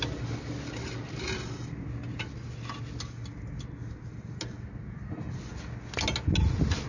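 Light, scattered clicks and taps of a gloved hand and a pick tool working the left rear ABS wheel speed sensor connector free behind the hub. A quicker run of louder clicks comes about six seconds in.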